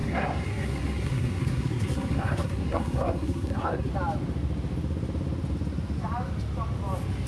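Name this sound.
monkey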